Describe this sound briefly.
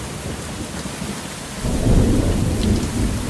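Steady rain.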